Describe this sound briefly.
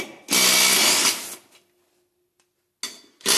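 Cordless DeWalt impact wrench with a 5/8-inch socket running off the lug nuts of a garden tractor's rear wheel.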